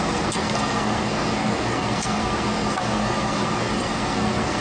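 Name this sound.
small metal parts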